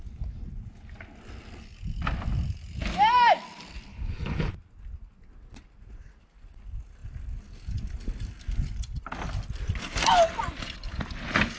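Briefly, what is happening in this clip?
Wind buffeting the microphone while a mountain bike rides a dirt track.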